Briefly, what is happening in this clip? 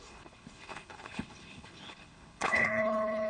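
A fish head dropped into a stainless steel bowl.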